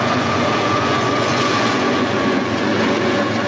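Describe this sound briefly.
Westbound BNSF freight train with diesel locomotives approaching.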